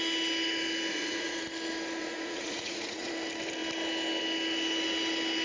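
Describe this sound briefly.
Hoover Handy Plus 6-volt cordless handheld vacuum cleaner running with a steady, even-pitched motor hum and hiss as it picks up dry split peas and lentils from a rug.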